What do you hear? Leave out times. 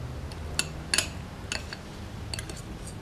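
Steel knife and fork clinking and scraping on a ceramic plate while cutting up a fried breakfast.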